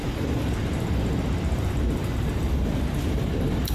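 Low, uneven rumbling noise in a concrete parking garage, picked up by a phone carried along at walking pace, with one sharp click just before the end.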